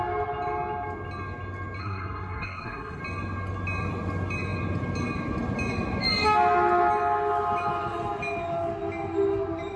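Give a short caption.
Caltrain commuter train sounding its horn in several blasts as it approaches and passes.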